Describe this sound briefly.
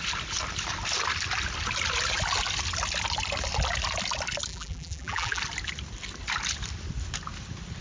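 Muddy water splashing and trickling as a large woven bamboo trap is shifted and pulled out of a water-filled hole.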